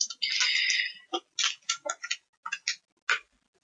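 Hands handling a small makeup item: a brief rustle about half a second in, then a string of faint, irregular small clicks and taps.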